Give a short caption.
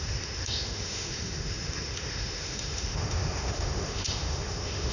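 Open wood campfire crackling.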